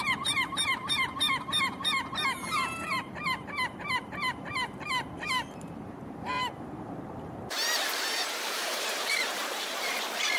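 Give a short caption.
Herring gull's long call.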